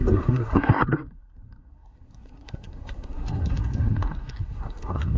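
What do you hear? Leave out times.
Muffled underwater water noise picked up by a camera in its housing: irregular low rumbling and gurgling with scattered small clicks.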